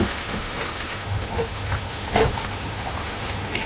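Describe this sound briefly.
Diced onions and canned tomatoes sizzling in a nonstick frying pan while a silicone spatula stirs and scrapes them, with scattered light taps of the spatula on the pan.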